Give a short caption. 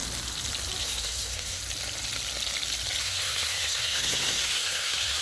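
Hot oil sizzling steadily with fine crackles as pieces of bird meat fry in a small pot, stirred with a fork.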